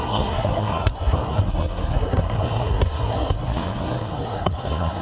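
Basketballs bouncing irregularly on a hardwood court floor, a sharp thud every half second to a second, over a steady murmur of voices in the hall.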